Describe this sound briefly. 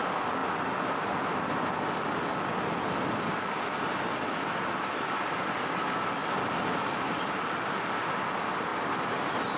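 Steady road and wind noise of a moving car, mixed with the rolling of a freight train's hopper cars on the track alongside, swelling briefly several times.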